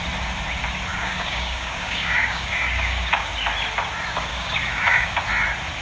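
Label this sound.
birds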